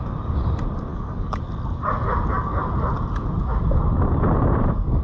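Wind buffeting a helmet-mounted microphone while mountain-bike tyres rumble over a gravel and dirt trail, with a few sharp clicks from the bike.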